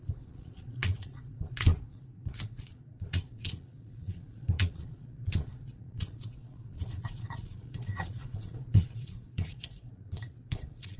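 Stone pestle knocking and grinding in a black volcanic-stone mortar (Indonesian cobek and ulekan), crushing candlenuts into a chili and shallot spice paste. Sharp, irregular knocks come about once a second over a steady low hum.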